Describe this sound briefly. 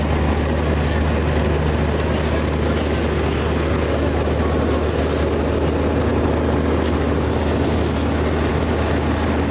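Fire engine running steadily: a loud, unbroken low hum under a broad roar.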